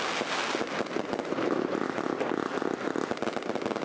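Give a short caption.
Aerial fireworks bursting overhead in quick succession: dense, unbroken crackling and popping.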